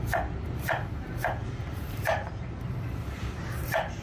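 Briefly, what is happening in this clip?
Chef's knife slicing a carrot into rounds on a wooden cutting board.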